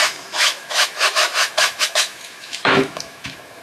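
Quick rubbing strokes on the surface of a painted canvas, about five a second for two seconds, followed by one louder knock a little before three seconds in.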